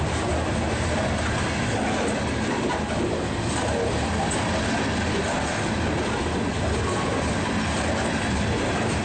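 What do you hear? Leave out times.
Covered hopper cars of a freight train rolling past close by: steel wheels rumbling steadily on the rails, with a continuous clickety-clack over the rail joints.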